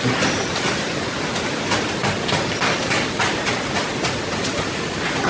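Irregular light clicks and taps over a steady hiss at a wood-fired griddle where a large cassava bread is being worked with a woven fan.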